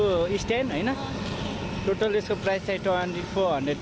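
Speech only: a man talking in lively, continuous conversation, over a steady low background rumble.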